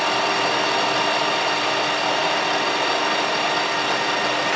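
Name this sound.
lathe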